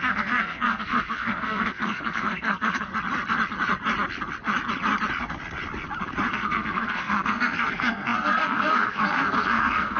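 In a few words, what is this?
duck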